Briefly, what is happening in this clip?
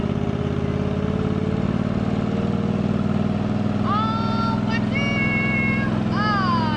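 Ride-on miniature train locomotive running with a steady low engine drone.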